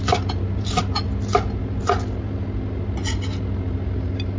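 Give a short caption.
Chef's knife slicing carrots on a wooden cutting board.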